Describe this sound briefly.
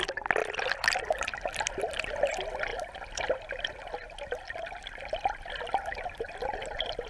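River water gurgling and swirling, heard with the camera held in the water.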